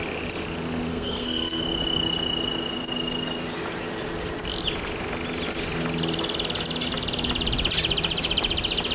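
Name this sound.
kingfisher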